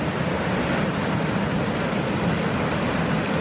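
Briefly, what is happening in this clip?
Steady rushing of river water pouring over the low rock steps and rapids of the Low Force waterfall, a loud, even noise that starts abruptly.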